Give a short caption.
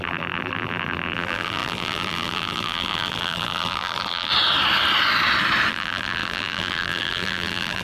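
Model trains running on layout track, their wheels rolling over the rails as a freight train with a caboose passes.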